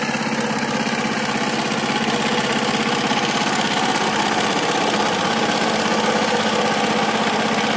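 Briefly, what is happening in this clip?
Two-wheel power tiller's single-cylinder diesel engine running steadily under load as it pulls a rotavator through the soil.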